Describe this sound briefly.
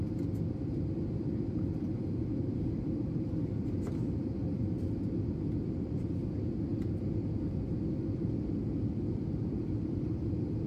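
Cabin noise inside an Airbus A320neo airliner on approach: a steady low rumble of airflow and engines, with a faint steady hum above it.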